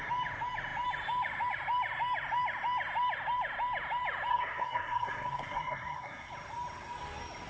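Ambulance siren sounding a fast yelp, a quick falling tone repeated about four times a second. It is loudest through the middle and fades over the last couple of seconds as the ambulance passes. A low street rumble lies underneath.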